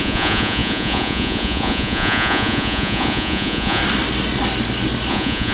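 Designed sci-fi space station repair bay ambience heard up close: a steady low machine hum under swells of hissing noise that rise and fall about every two seconds.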